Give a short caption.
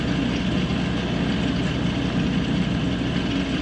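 Lucas Mill portable swing-blade sawmill's engine running hard as its circular blade saws along a blackbutt log, with a high whine over the engine.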